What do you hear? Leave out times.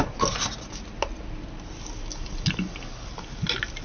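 Light plastic clicks and taps as the screw cap of a plastic soda bottle is twisted off and handled.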